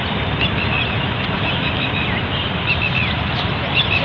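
Small birds chirping over and over in short calls, over a steady low outdoor background rumble.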